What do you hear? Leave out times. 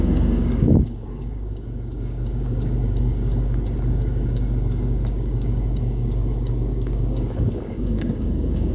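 Car cabin noise while driving slowly: a steady low engine and road rumble.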